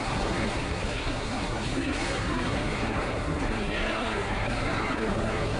Out from the station platform to the station on the ground floor outdoor, Binaural recording, Zoom H6+ Soundman OKM II
Shanghai, China, 21 November 2013, 14:50